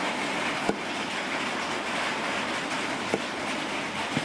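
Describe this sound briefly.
A cleaver shaving a broccoli stalk on a wooden cutting board, the blade knocking sharply on the board a few times, over a steady hiss.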